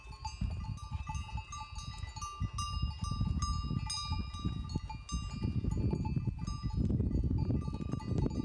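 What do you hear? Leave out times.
Many bells on a grazing flock of sheep and goats clanking and ringing at once.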